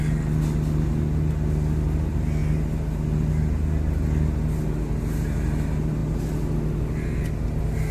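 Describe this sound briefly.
Houseboat's engine running steadily underway, a low pitched hum heard from on board.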